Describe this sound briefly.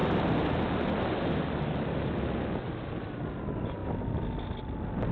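Wind rushing over the onboard camera of a Multiplex Cularis electric glider in flight.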